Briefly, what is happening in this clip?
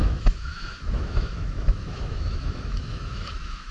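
Wind buffeting the microphone, a steady low rumble.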